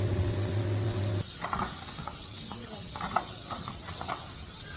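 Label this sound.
insects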